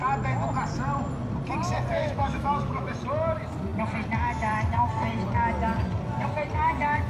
Calçadão de Londrina: Boca Aberta - Boca Aberta
Panorama sonoro: figura pública, vereador de Londrina, conhecido como “Boca Aberta” parado com sua bicicleta motorizada equipada com uma caixa de som em uma esquina do Calçadão de Londrina. O vereador conversava com pedestres. Sua caixa de som emitia críticas a políticos paranaenses, como o governador Beto Richa.
Sound panorama: Public figure, alderman of Londrina, known as "Open mouth" stopped with his motorized bicycle equipped with a sound box in a corner of the Boardwalk of Londrina. The councilman was talking to pedestrians. Its issuance box issued by a politician from Parana, such as Governor Beto Richa.